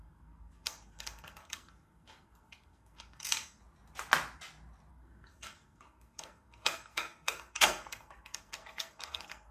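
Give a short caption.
Irregular clicks and taps of small plastic parts of a toy RC tractor being handled and fitted together.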